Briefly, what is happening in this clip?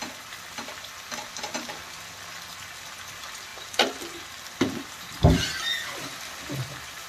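Kitchen utensils clinking and knocking against pans.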